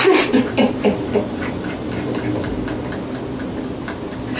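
A short burst of laughter at the start, then quiet breathy giggling with a faint, rapid, regular ticking of about five ticks a second.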